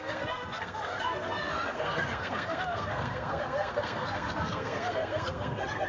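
A large audience laughing together, many voices overlapping in a steady wash of laughter.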